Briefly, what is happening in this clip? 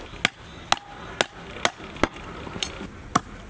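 Heavy meat cleaver chopping through goat ribs and bone onto a wooden chopping block.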